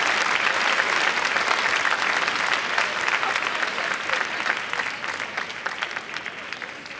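Large arena audience applauding, a dense spread of clapping that dies away over the last few seconds.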